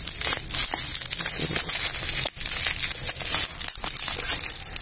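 Plastic bubble wrap crinkling and rustling as it is handled and pulled off a parcel, a dense crackle with many small clicks.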